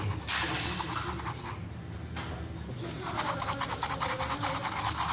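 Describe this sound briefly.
Granulated sugar rubbing and rasping as mango coconut yema balls are rolled in it in a plastic bowl.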